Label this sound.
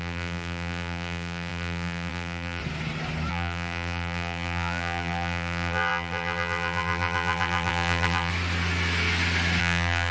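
vehicle engine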